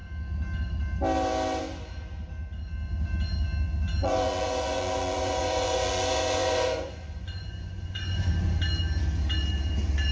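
BNSF diesel freight locomotive's chime horn sounding a short blast about a second in, then a long blast of nearly three seconds, over the steady rumble of the approaching train. After the horn stops, the locomotives' engine and wheel rumble grows louder as they pass close by.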